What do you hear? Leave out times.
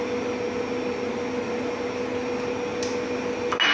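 Metal spoon clinking and scraping against a glass bowl while cream and powdered sugar are stirred together: irregular light clinks, a few louder ones, over a steady hum.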